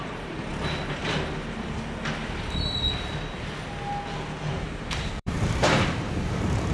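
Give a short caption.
JCB backhoe loader engine running while its arm demolishes a small brick and timber building.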